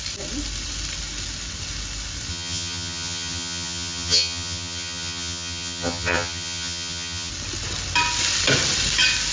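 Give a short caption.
Chopped vegetables sizzling steadily in hot oil in a large metal uruli, while a metal slotted spatula scrapes and knocks against the pot as they are stir-fried.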